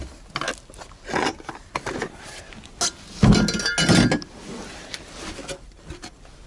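Sheet-metal heat exchanger and metal pipes clanking and clinking as they are handled and lifted out of a plastic storage box. The loudest clatter, with a ringing metallic tone, comes about three to four seconds in.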